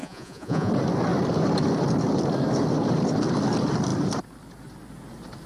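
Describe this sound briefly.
Battle din: a dense rushing noise of a fighting crowd that cuts in and out in loud stretches.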